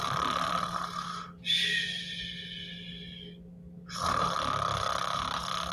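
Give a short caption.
Heavy, hissing breaths close to a microphone.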